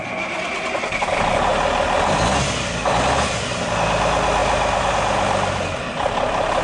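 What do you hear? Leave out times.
Cummins N14 inline-six diesel engine of a Kenworth T600 semi truck idling steadily.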